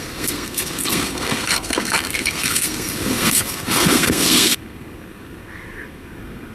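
Close handling noise of gear on the ice: rapid clicks, scrapes and crinkling, with one sharper knock near the end. It stops abruptly about four and a half seconds in, leaving near-quiet with a faint short bird call.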